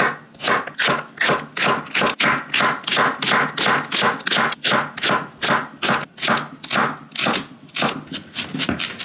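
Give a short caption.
Chef's knife slicing onion and potato into thin strips on a wooden cutting board, each cut ending in a knock of the blade on the board.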